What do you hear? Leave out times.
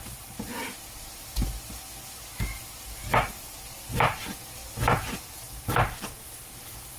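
Large kitchen knife chopping partly frozen chicken breast into cubes on a cutting board.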